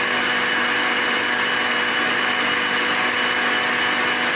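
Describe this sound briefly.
Countertop blender motor running steadily, a whir with a faint hum, as it emulsifies egg and oil into mayonnaise.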